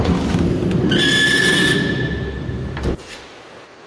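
Ford Transit van's sliding side door unlatched with a click and rolled open along its track, rumbling for about three seconds with a high squeak partway through, then stopping with a knock at the fully open position.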